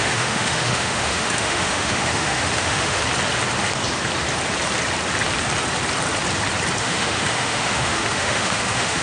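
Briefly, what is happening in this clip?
Steady rain falling on trees, ground and water, with the water of a small stone-channelled stream trickling over its low cascades beneath, and now and then a single drop ticking close by.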